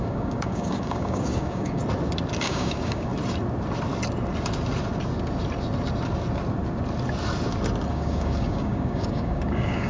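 Steady low hum of a car cabin, with a few faint clicks and rustles from eating a taco out of its foil wrapper.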